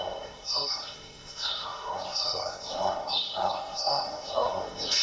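Dogs barking over and over, about one bark a second. A louder, sharper bark or yelp comes near the end.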